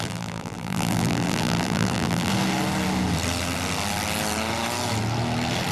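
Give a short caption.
Engines of several compact demolition-derby cars revving up and down over and over, their pitches rising and falling and overlapping as the cars accelerate and back up into one another.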